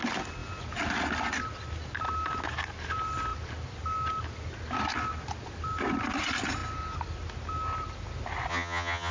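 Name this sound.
water splashing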